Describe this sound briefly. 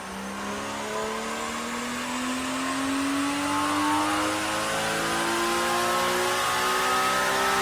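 Porsche 981 Cayman's 2.7-litre naturally aspirated flat-six at wide-open throttle on a chassis dyno, revving up steadily through one gear in a full power pull.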